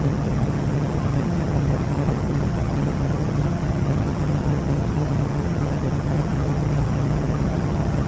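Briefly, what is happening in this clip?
Waterfall and rapids rushing over rock ledges.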